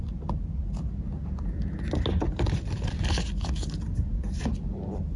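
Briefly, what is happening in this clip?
Stiff paper instruction leaflet and booklet cards from an AirPods Pro box being unfolded and shuffled by hand: crinkling paper rustles with sharp snaps.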